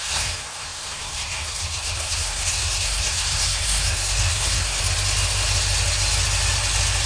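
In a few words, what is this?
truck engine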